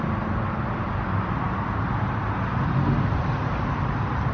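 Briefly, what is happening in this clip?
Car engine idling steadily, a low hum under a haze of outdoor noise.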